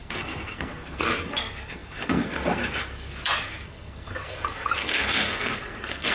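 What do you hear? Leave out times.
Knocks and scrapes of a cardboard shoebox being handled and its lid opened.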